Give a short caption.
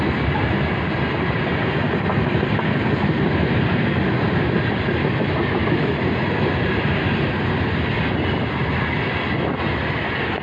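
A freight train of railroad tank cars rolling past close by: a steady, loud rumble of steel wheels on the rails, with occasional wheel clicks.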